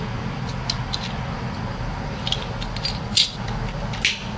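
Light ticks and clicks of small metal turbocharger parts being handled and fitted by hand, with two sharp clicks about three and a half and four and a half seconds in.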